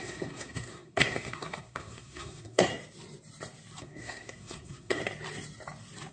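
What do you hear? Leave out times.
Wheat-flour dough being kneaded by hand in a stainless steel plate: irregular soft knocks and clinks of the metal plate as the dough is pressed and turned.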